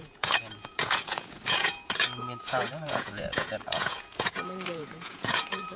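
Steel hand trowel digging in dry, stony soil: a quick series of sharp clinks and scrapes as the blade strikes and drags over rocks, a few hits leaving a brief metallic ring.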